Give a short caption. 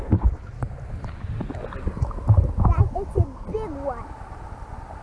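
Muffled water sloshing and gurgling around a waterproof action camera held in and just under the surface of a shallow river, with scattered knocks and handling bumps.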